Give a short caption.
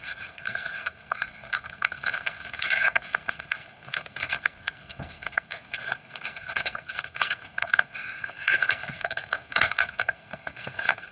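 Origami paper being folded and creased by hand: irregular rustling and crackling of the paper, with sharper snaps as creases are pressed down.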